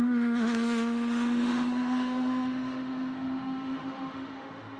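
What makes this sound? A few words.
race car engine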